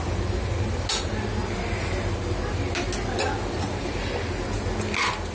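A few light clinks of a metal spoon against the aluminium pressure cooker pot, as salt is added to the simmering chicken gravy, over a low steady hum.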